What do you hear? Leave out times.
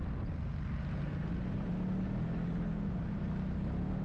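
ATV (quad bike) engines running as the quads are ridden over rough trail, the nearest engine's note rising and falling with the throttle several times.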